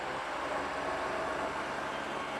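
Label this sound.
tractor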